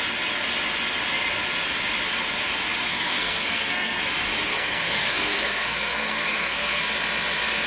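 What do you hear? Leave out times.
Steam locomotive hissing steadily while standing, with no exhaust beats, and a thin high whistle-like tone over the hiss.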